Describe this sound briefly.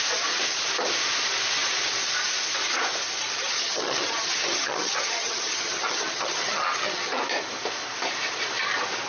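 Fried rice being stir-fried in a wok: a steady sizzle with frequent sharp clanks and scrapes of the metal ladle against the pan.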